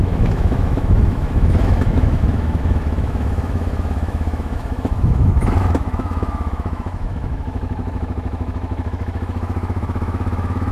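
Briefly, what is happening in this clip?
Yamaha XT 660Z Ténéré's single-cylinder engine running on the move.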